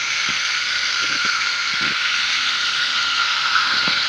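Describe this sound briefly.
Model CC 40101 locomotive running on its track: a steady whirring of its electric motor and wheels on the rails, with scattered light clicks.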